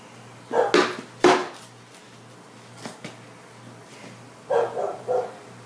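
A person coughing: two hard coughs about a second in, then three quicker, weaker coughs near the end.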